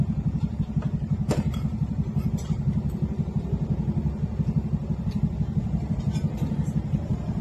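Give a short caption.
Steady low rumble of a running engine, with scattered light clinks of spoons and forks against plates.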